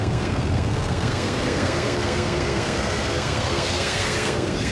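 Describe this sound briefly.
Drag race car's engine revving hard, its pitch falling and rising again several times as the throttle is worked, with a loud hiss over it.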